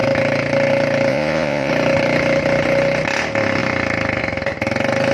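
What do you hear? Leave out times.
Motor scooter's single-cylinder engine running through an aftermarket exhaust re-packed for a loud 'MP7 drag' tone, revved in throttle blips that rise and fall.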